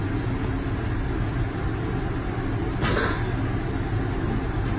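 Salted anchovies (ginamos) frying in oil with garlic and tomato in a metal pan: a steady sizzle over a low hum, with a short louder burst about three seconds in.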